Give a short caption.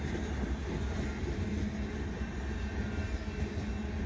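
Freight train boxcars rolling past at a grade crossing: steady, continuous noise of steel wheels on the rails, loud and unbroken.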